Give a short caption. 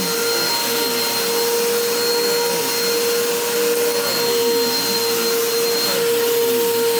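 Upright vacuum cleaner running steadily, an even motor whine over the rush of suction.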